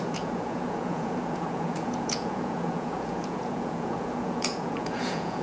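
Bolt mechanism of a copper Big Idea Design Slim Bolt Action Pen being worked back and forth: short sharp metal clicks, in about three pairs roughly two seconds apart, over a faint steady hum.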